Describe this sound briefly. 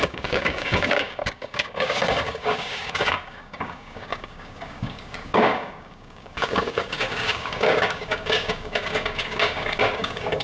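Packaging of a trading-card collection box being handled and opened.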